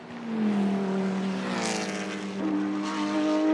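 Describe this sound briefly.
Porsche GT3-class race cars' naturally aspirated flat-six engines, unmuffled, passing the trackside at racing speed.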